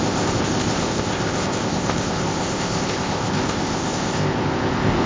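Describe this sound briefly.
CO2 galvo laser cutter kiss-cutting a sheet of printed labels.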